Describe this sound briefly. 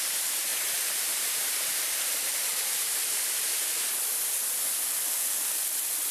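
Small mountain waterfall cascading over rocks into a stream, a steady, even rush of falling and splashing water heard close by.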